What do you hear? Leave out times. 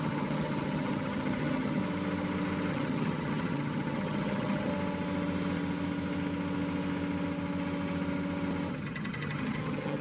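Trailer-mounted industrial engine of a refuse trailer's hydraulic power unit running at a steady speed.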